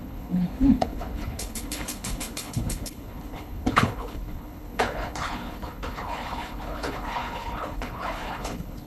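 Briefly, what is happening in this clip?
Kitchen clatter of a cooking pot, pot lid and utensils on a gas stove and counter.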